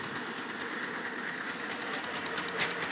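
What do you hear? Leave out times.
Incense-stick making machinery running, a steady mechanical clatter of rapid clicks over a hum, with a couple of sharper knocks.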